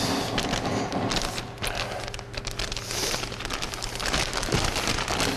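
Clear plastic mushroom grow bag of sawdust-and-soy-hull substrate crinkling and crackling irregularly as its top is pinched shut, collapsed and folded down against the block.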